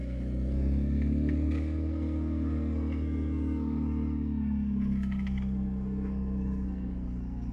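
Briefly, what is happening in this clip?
Jeep Wrangler YJ's 2.5-litre four-cylinder engine running under load as it crawls through deep mud.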